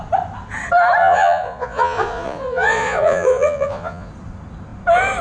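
A woman laughing in several short bursts, with a quieter pause about three and a half seconds in.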